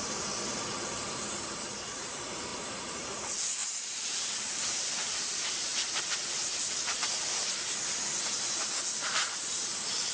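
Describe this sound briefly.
Compressed air hissing steadily from an air-hose nozzle as it blows sawdust off a CNC router table.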